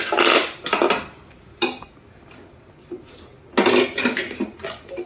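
Dishes and cutlery clattering and clinking as they are handled, in irregular bursts with a single sharp click about one and a half seconds in.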